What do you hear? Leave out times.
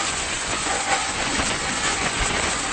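Gas cutting torch hissing steadily as it cuts through a steel plate, with a crackle of spraying sparks.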